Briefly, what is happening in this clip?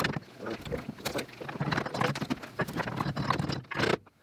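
Irregular clicks, clinks and knocks of metal parts and hand tools as a steering column is fitted and held in place under a Dodge Dart's dashboard.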